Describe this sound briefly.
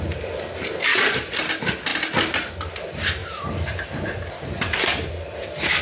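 Knife scraping the scales off a large freshwater fish held over a steel plate, in irregular strokes.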